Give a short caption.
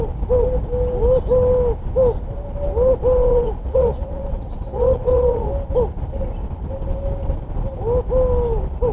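A dove cooing: a long run of low, rising-and-falling coo notes in quick groups, with faint high chirps of small birds now and then.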